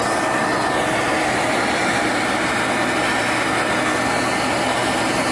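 Pet grooming blow dryer blowing air through a dog's coat, a steady rush of air with a faint high whine.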